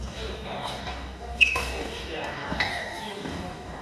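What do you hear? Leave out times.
Badminton rally: rackets striking the shuttlecock in sharp, irregular hits, with sneakers squeaking on the wooden gym floor, all ringing in the echo of a large hall.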